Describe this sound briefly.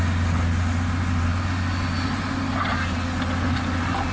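Hyundai HX210S excavator's diesel engine running steadily, its level swelling and easing several times as the machine digs and swings. Loose rock gives occasional sudden knocks and clatters, about half a dozen across the stretch.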